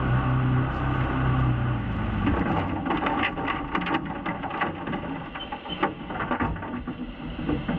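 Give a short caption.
Mini jet boat's Sea-Doo engine running at speed with a steady drone.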